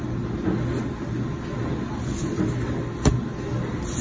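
Low steady background hum, with one sharp tap a little over three seconds in from paper lottery tickets being handled and set down on a wooden table.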